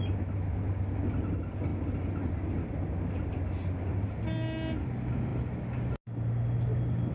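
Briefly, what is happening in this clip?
Volvo 8400 city bus running on the road, heard from on board: a steady low engine drone over road noise.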